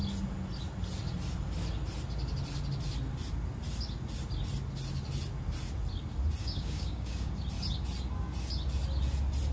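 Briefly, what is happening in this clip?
Aerosol spray paint can being shaken.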